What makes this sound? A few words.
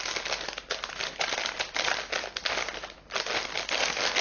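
snack bag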